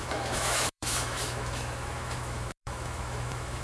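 Room tone: a steady low electrical hum over hiss, cut by two brief dropouts, with a faint swell of rustling about half a second in.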